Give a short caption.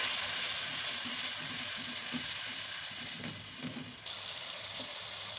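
Sliced onions frying and sizzling in oil in a pan, stirred with a wooden spatula that knocks and scrapes against the pan a few times.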